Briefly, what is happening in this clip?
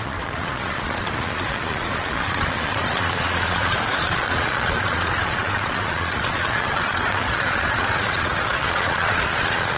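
Lionel model train running on its track: a steady rolling rattle with many quick clicks of the wheels over the rail joints, over a low hum.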